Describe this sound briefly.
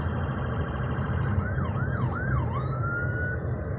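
Steady road and engine noise heard from inside a moving car.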